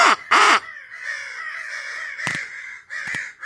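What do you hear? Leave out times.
Crow calling.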